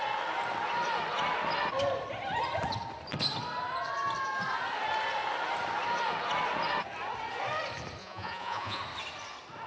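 A basketball bouncing on a hardwood court as it is dribbled, with sneakers squeaking and players' voices in the arena.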